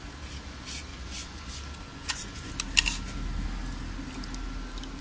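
A hand moving in a bucket of water around a submerged plastic pipe fitting: a few sharp clicks and knocks about two seconds in, then water sloshing for a couple of seconds, over a steady low hum.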